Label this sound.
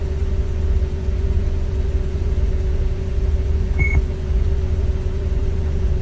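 car stereo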